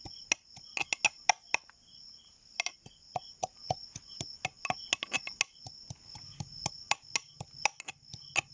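Hands pressing dry spice masala into slit small brinjals: irregular sharp clicks and crackles, several a second at times. Crickets chirp steadily in the background.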